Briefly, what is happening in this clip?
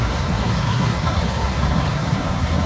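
Heavy rain pouring down and splashing on wet pavement over a steady low rumble.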